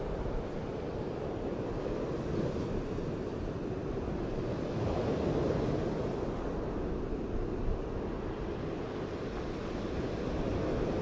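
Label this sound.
sea waves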